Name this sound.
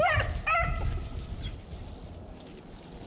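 beagle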